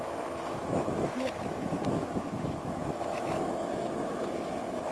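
Wind buffeting the microphone, with the rustle and swish of tall grass as people and a dog walk through it.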